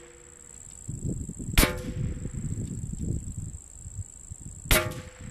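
.22 rimfire rifle shots hitting a metal can target. Each is a sharp crack followed by a short metallic ring from the can. There is one right at the start, then two more about three seconds apart.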